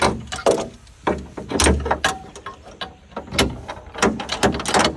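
Metal turnbuckle and snap hook clinking and clicking against the rack's mount tab and the bed tie-down as they are hooked up and handled: an irregular run of sharp clicks and knocks, with one heavier thump a little over one and a half seconds in.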